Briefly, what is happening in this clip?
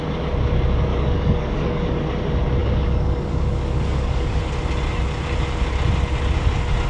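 Steady low rumble of an idling diesel engine.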